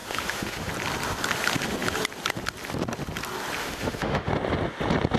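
Strong, gusty wind buffeting the microphone in the inflow of a nearby tornado. About four seconds in, the sound changes suddenly and loses much of its hiss.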